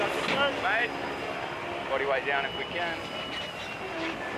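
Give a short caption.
Indistinct voices in short bursts over a faint, steady mechanical hum with a thin whine.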